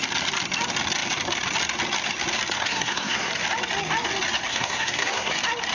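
A horse-drawn buggy rolling along a gravel driveway: its spoked wheels and the horse's hooves make a steady crunching on the gravel.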